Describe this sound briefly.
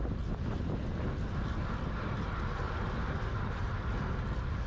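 Steady wind rush buffeting the microphone of a track-cycling rider's camera while riding at speed.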